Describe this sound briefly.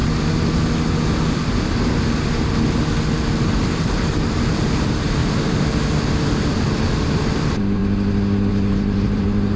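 Motorcycle engine running steadily under way, with wind noise on the microphone.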